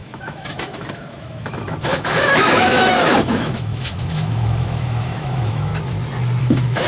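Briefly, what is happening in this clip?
Cordless drill driving screws into a plywood panel.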